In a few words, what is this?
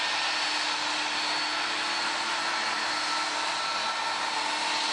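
jet engine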